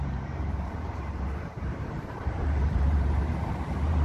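Outdoor background noise: a steady low rumble under a soft, even hiss, the rumble growing stronger about halfway through.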